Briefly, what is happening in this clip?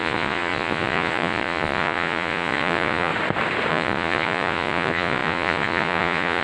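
Steady heavy rain falling on an umbrella held over the microphone.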